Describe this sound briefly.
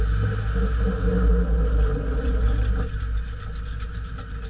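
Jeep CJ-5's engine and running gear heard from beneath the vehicle.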